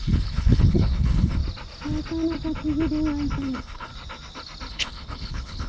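Golden retriever panting hard and fast in the heat, an even, rapid rhythm of breaths. A low rumbling noise covers the first second and a half.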